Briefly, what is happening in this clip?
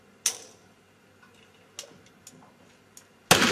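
A few light clicks.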